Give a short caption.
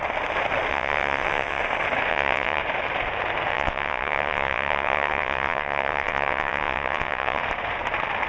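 Fireworks stock burning in a stand fire, crackling and popping as a dense, steady rattle of many small firecracker pops with no break.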